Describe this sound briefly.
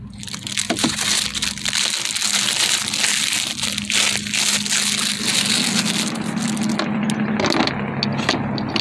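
Clear plastic wrap crinkling and rustling as it is pulled off a pair of new trunk gas struts, in long stretches with short pauses, with scattered clicks as the struts are handled. A steady low hum runs underneath.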